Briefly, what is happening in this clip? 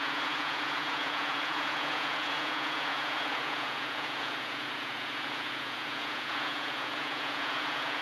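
Hexacopter's brushless motors and propellers running steadily in flight, heard from a camera mounted on the airframe: an even rushing hiss with a steady high whine held throughout.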